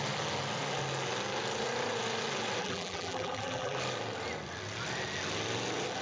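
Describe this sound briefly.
Several demolition derby car engines revving hard, their pitch rising and falling as the cars reverse and ram one another. A few sharp bangs of car-to-car impacts stand out.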